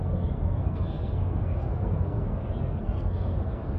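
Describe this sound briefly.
Steady low outdoor rumble with small birds chirping on and off throughout.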